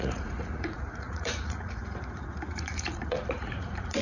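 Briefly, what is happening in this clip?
Magnetic stirrer hotplate running with its stir bar spinning in a glass beaker of picric acid solution: a faint low hum with a few sharp ticks.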